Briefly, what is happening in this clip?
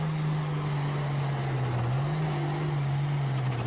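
John Deere two-cylinder tractor engine popping hard under full load while pulling a weight-transfer sled.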